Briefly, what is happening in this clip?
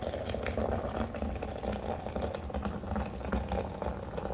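Hot water poured from an electric kettle into a glass French press of coffee grounds: a steady splashing fill that rises a little in pitch as the press fills.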